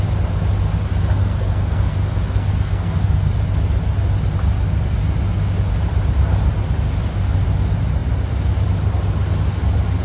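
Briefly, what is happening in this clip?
A boat under way: a steady, low engine rumble mixed with water washing past the hull and wind buffeting the microphone.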